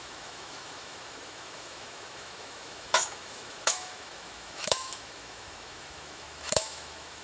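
CM.127 AEP electric airsoft pistol firing four single shots at a tin can, sharp clicks with irregular gaps in the second half, a couple followed by a short ring. The shots are too weak to pierce the can.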